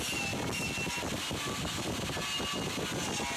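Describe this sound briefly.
A small sandblaster blasting rust off a steel truck frame.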